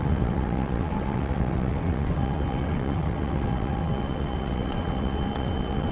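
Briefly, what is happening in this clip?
Steady low rumble and drone of a large container ship's machinery as it passes close by, with a faint high whine that comes and goes.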